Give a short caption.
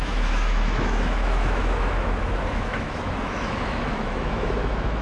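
A car passing along the street.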